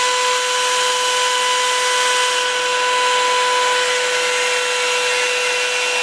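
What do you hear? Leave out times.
Electric belt sander running with a steady whine while its abrasive belt grinds the steel edge of a scythe blade, giving a continuous hiss.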